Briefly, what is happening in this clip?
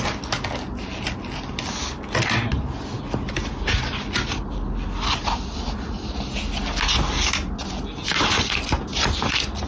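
Pages of a paperback textbook being leafed through and handled: irregular rustles and flicks of paper, with short gaps between them.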